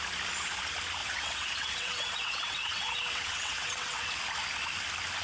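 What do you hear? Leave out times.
Steady running-water ambience, like a stream.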